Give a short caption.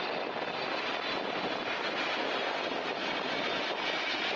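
Boeing 777 twin-jet on landing approach with gear down: a steady jet-engine rumble with a faint whine on top.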